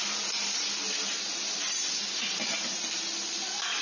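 Battis (wheat-dough dumplings) deep-frying in hot oil in a steel kadhai, a steady sizzle, with a few light clicks of a metal utensil against the pan.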